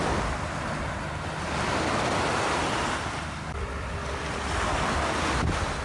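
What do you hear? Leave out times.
Ocean surf washing onto a beach, swelling and falling away, with wind buffeting the microphone.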